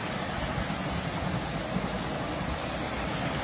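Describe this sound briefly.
Steady running noise of a 7.25-inch gauge miniature train heard from a riding car: the rumble of the train moving along the track, with a few sharp clicks.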